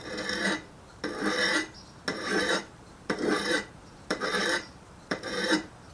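Sharpening stone scraping along the steel edge of a folding survival shovel in rhythmic gritty strokes, about one a second, on the stone's coarse side.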